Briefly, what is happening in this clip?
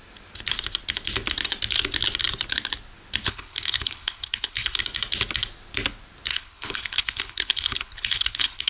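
Fast typing on a 60% mechanical keyboard built from a b.face PCB in an acrylic case, with lubed 55g Gateron Clear linear switches and GMK keycaps.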